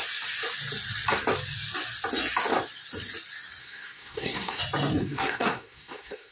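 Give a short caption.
Oil and spice masala sizzling in a pan while the fried and boiled undhiyu ingredients are tipped in and stirred, with a spoon scraping and knocking against the pan at irregular moments.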